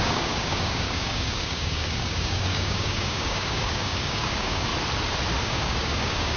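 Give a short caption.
Steady hiss of rain falling, swelling louder a few times, with a low rumble underneath.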